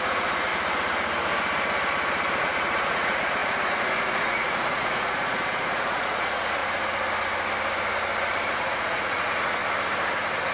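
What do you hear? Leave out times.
Kymco People GT 300i scooter's single-cylinder four-stroke engine idling steadily.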